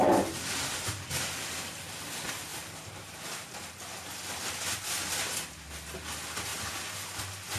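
Sheets of newspaper crackling and rustling as they are pulled off wrapped flower bunches and tossed aside, a dense run of crinkles. A short voiced sound right at the start is the loudest moment.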